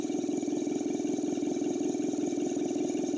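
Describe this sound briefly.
Compressed air blowing through a repaired VAF Instruments flowmeter, spinning its measuring element: a steady, loud whirr with air hissing through it. This is a bench test, and the meter is running freely.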